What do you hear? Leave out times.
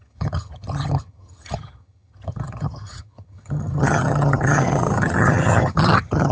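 Pug growling over a dried bone chew.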